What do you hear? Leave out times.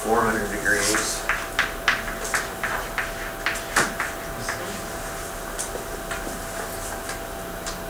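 Chalk writing on a blackboard.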